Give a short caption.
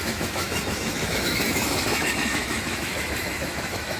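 Long freight train of open-top cars rolling past: a steady rumble of wheels with clickety-clack over the rail joints, swelling and easing several times as the cars go by.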